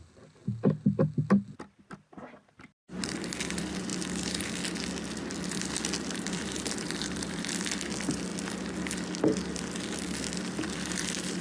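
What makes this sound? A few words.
slime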